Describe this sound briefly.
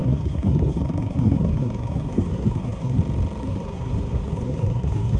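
Electric pressure washer running with a steady hum, its lance spraying water onto a rendered wall, with irregular low rumbles over it.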